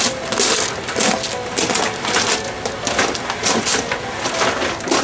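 Plastic garden hose reel turning and clicking as an extension cord is pulled off it, with footsteps crunching on gravel. An irregular run of sharp clicks and crunches, a few louder ones about half a second in and near the end.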